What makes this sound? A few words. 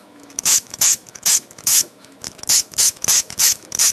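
ratchet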